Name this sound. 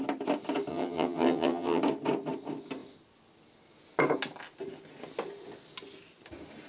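screwdriver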